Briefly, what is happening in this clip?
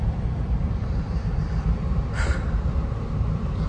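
Steady low road and engine rumble heard from inside a moving Toyota Prado's cabin.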